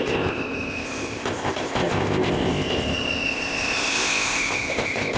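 Aerial fireworks display: shells bursting with many loud bangs and crackles in quick succession over a continuous rumble, with two long thin whistles that slowly fall in pitch, one near the start and a longer one from about halfway.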